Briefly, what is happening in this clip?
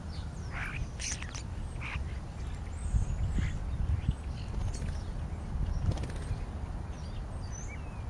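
European starlings calling in short chirps, clicks and whistles scattered throughout, over a steady low rumble.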